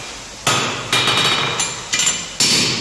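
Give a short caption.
Blacksmith's hand hammer striking hot steel on an anvil, driving a square hole punch into a red-hot bar.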